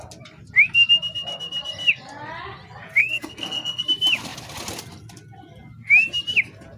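A person whistling three long, level, high notes, each starting with a quick rise and ending with a quick drop, with scattered clicks and pigeons cooing faintly underneath.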